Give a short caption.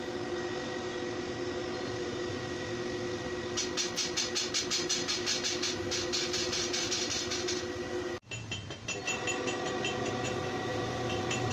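Bench drill press motor running with a steady whine while a twist drill bit cuts into a flat steel bar, with fast ticking chatter from the cut coming and going.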